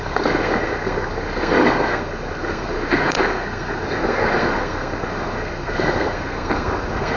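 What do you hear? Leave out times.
Small waves washing against a stone embankment in soft, uneven swells.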